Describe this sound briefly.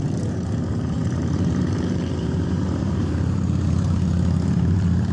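A stream of cruiser motorcycles riding past on a curving road, their engines rumbling steadily as one after another goes by.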